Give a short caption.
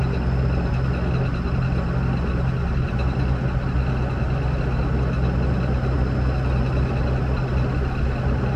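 CME-750X drill rig's engine and hydraulics running steadily while the rotary drill head turns.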